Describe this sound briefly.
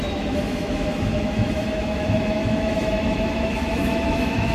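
Seoul Subway Line 4 electric train running through the station without stopping.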